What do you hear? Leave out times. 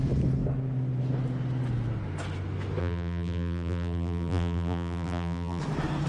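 Motorboat engine running steadily.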